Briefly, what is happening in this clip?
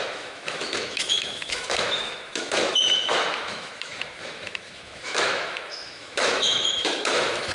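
Squash rally.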